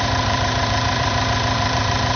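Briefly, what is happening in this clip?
Mercedes-Benz M278 4.7-litre twin-turbo V8 idling steadily during warm-up after a cold start, heard from the open engine bay. An even engine beat with a steady whine over it.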